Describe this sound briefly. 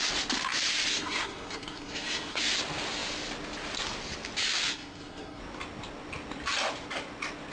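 A dog chewing and crunching, in irregular clusters of short crackly bites with pauses between.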